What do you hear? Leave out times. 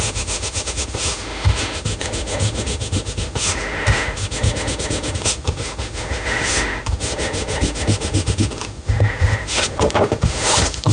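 Pencil eraser rubbing rapidly back and forth over stamped cardstock, erasing pencil guide lines, in a steady run of quick strokes.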